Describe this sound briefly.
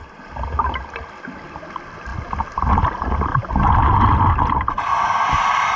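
Scuba diver breathing through a regulator underwater: a short hiss on each inhale.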